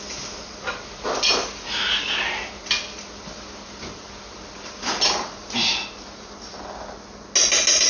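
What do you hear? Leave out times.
Metal cookware and utensils clattering in a series of scattered knocks and clinks.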